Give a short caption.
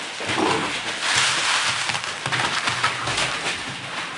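Golden Retriever puppies digging and rooting in loose litter.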